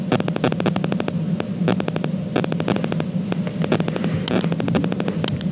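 Stylus tip ticking and scratching on an iPad's glass screen as quick pen strokes are drawn: clusters of faint clicks about once a second, with a few sharper taps near the end, over a low steady hum.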